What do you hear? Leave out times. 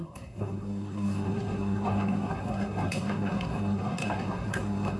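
Front-loading washing machine in its rinse cycle.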